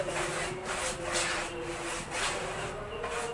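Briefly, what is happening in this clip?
Small paintbrush stroking back and forth over a large woofer's ribbed cone, brushing on a clear waterproofing coating.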